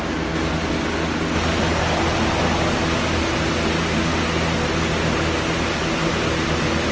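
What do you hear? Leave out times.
A steady hiss with a low hum underneath.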